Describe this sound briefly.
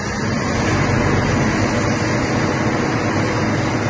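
JCB 3CX Sitemaster Plus backhoe loader's four-cylinder diesel engine running steadily while the hydraulics work the backhoe arm.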